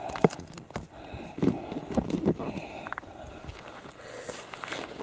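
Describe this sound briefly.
Handling noise: rustling and scattered light knocks as clothing brushes close to the microphone and a soft bag is taken up.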